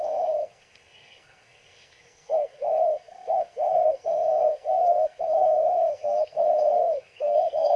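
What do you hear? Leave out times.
Spotted dove cooing.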